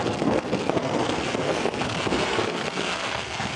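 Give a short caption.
Fireworks display going off.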